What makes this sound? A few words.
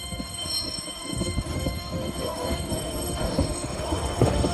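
bell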